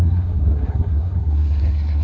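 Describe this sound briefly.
Deep, steady exhaust rumble of a classic muscle car's engine at low revs as the car rolls slowly away.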